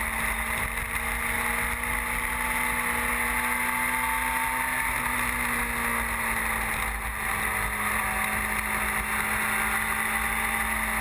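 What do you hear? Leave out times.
Onboard motorcycle engine running at cruising speed under heavy wind noise.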